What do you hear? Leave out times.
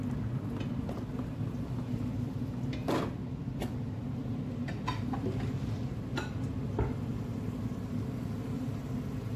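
A cooking utensil stirring a pot of curry on the stove, knocking and scraping against the pot in a dozen or so irregular sharp clinks.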